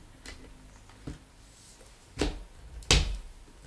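Hard plastic knocks and clicks as the parts of a Rowenta X-Force 11.60 cordless stick vacuum are fitted together: a faint click about a second in, then two sharp knocks under a second apart, the second the loudest.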